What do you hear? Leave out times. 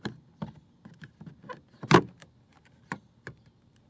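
Plastic interior trim of a car's rear door panel being pried and handled.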